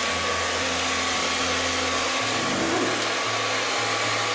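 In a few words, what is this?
hair dryer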